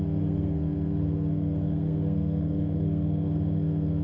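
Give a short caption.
Xenon IV gyroplane's engine and pusher propeller at takeoff power, heard from inside the enclosed cockpit during the takeoff roll and lift-off. A loud, steady drone whose pitch holds even throughout.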